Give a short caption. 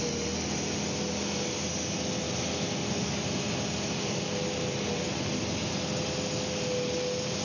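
Volvo EC460C demolition excavator working, its diesel engine and hydraulics running steadily under load, with a steady whine over the engine noise.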